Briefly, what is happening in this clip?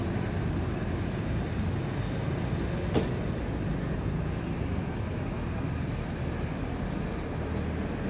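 Steady road traffic: cars and motorcycles passing on a busy road, with a few brief clicks.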